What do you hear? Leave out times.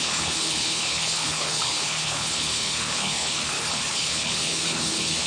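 Dynabrade 18066 pneumatic straight-line sander running steadily while sanding body filler, with a loud hiss of exhausting air over a steady motor hum.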